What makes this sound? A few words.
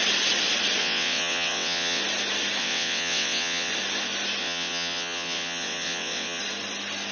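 hot air gun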